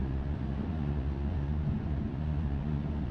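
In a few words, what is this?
machinery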